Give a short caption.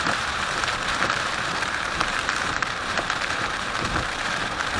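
Heavy rain beating steadily on a moving car, picked up by a dashcam inside the car, as a dense even hiss.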